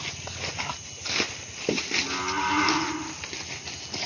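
A single drawn-out animal call, about a second long, starting about two seconds in. Under it are the light scrapes and knocks of a metal spoon scooping young coconut flesh from the shell.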